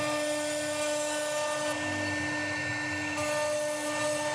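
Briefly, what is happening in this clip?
CNC router spindle running with a steady high whine while its bit carves a relief pattern into a board. The hiss of cutting swells and fades as the bit moves through the work.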